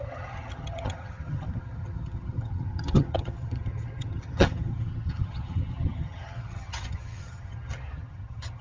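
Low rumble of wind on the microphone, with a few sharp clicks and knocks as the rear side door of a 2020 Ford Explorer is handled and opened, the loudest about four and a half seconds in.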